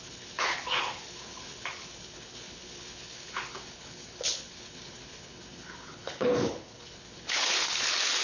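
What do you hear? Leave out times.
Stainless steel mixing bowl and utensils clinking, knocking and scraping against the bowl and counter while waffle batter is mixed, with a few sharp knocks and stretches of stirring.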